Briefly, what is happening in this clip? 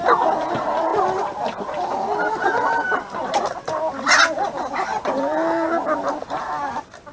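A large flock of roosters and hens clucking together as they feed, many overlapping calls.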